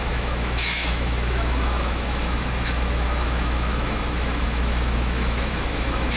Yilan City, Taiwan - Knife grinding sound
Knife grinding sound, Binaural recordings, Zoom H4n+ Soundman OKM II